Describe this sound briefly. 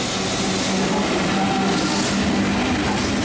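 A train of new Odakyu 5000-series cars, hauled by a locomotive, rolling past with its wheels clattering over the rail joints. The sound is loud and steady.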